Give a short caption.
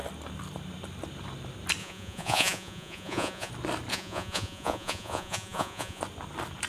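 Close-miked eating.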